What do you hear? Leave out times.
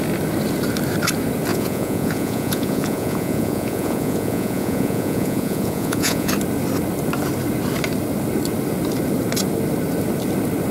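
Canned stewed meat being worked out of a tin with a knife and dropped into a frying pan: faint, scattered clicks of the blade against the tin and soft wet squishes, over a quiet steady background.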